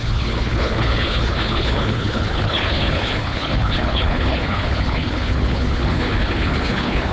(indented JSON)
{
  "title": "仁德公園, Zhongli Dist., Taoyuan City - in the Park",
  "date": "2017-11-29 08:20:00",
  "description": "in the Park, Birds sound, Traffic sound, Binaural recordings, Sony PCM D100+ Soundman OKM II",
  "latitude": "24.95",
  "longitude": "121.27",
  "altitude": "139",
  "timezone": "Asia/Taipei"
}